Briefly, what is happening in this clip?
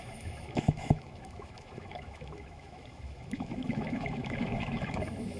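Scuba diver's exhaled bubbles gurgling from the regulator, muffled through the camera's waterproof housing.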